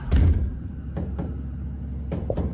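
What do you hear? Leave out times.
Gunshots fired in volleys.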